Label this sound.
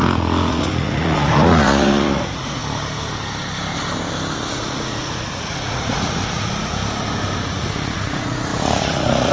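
quad bike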